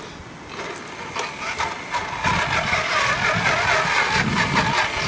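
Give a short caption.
Tamiya CC01 radio-controlled truck's electric motor and gears whining.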